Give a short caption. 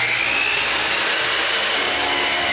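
Sliding miter saw switched on and cutting through plywood: a loud motor and blade whine that starts abruptly, runs steady.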